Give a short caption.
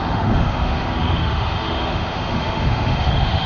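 Dassault Falcon 2000EX business jet taxiing, its twin Pratt & Whitney Canada PW308C turbofans running steadily at low power: a high whine over a low rumble.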